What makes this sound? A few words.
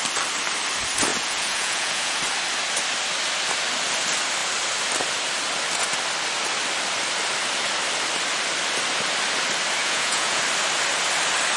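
waterfall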